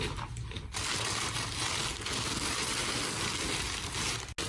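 Thin plastic shopping bag crinkling and rustling in an irregular run, mixed with the swish of cloth, as lengths of printed fabric are pulled out of it and handled.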